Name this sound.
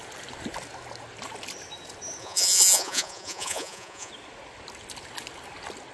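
water splashing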